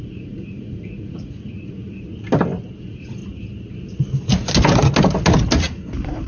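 Insects chirring steadily, broken by a single knock and then, a little past the middle, a quick run of loud knocks and slaps.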